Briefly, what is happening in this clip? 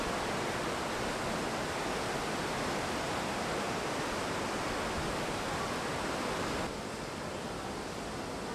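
Steady, loud rushing of wind over the deck of a moving ship.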